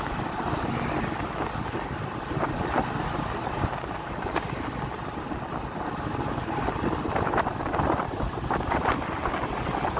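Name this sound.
wind and traffic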